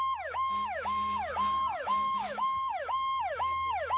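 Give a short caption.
Emergency vehicle sirens from approaching red fire-department-style vehicles.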